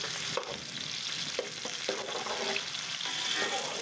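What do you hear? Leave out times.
Sliced onions sizzling as they fry in hot ghee in an aluminium pot. They are stirred with a metal slotted spoon that clinks against the pot a few times.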